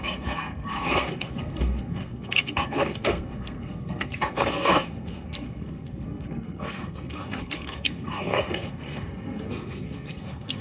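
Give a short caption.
Close-miked eating of spicy noodles.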